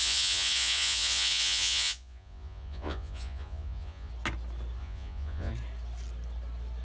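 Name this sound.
spray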